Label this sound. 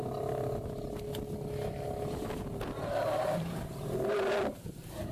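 vehicle engine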